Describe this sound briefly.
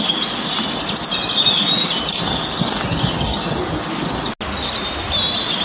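Small songbirds chirping and calling over steady outdoor background noise, with short high notes scattered throughout.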